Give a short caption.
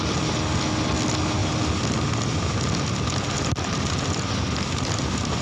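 Modenas NS200's single-cylinder engine running under hard acceleration, heard from the rider's seat under heavy wind rush on the microphone.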